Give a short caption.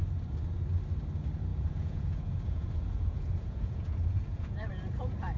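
A car's engine and tyres make a steady low rumble, heard from inside the cabin while driving.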